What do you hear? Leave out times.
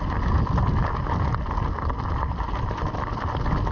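Wind buffeting the microphone over the steady crunch of a mountain bike's tyres rolling on a loose gravel singletrack.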